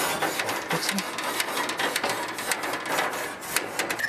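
Grill brush scrubbing the hot cast-iron grate of a Weber Genesis II gas grill in rapid back-and-forth strokes, a fast, continuous scraping: the preheated grate being cleaned before it is oiled.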